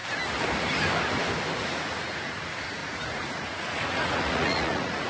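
Ocean waves breaking and washing in, a steady rush that swells twice and eases.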